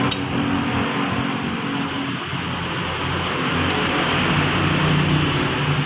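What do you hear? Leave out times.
A few sharp metallic clinks as a car power-window regulator and its motor are handled and fitted together, over steady background noise with a low, shifting hum.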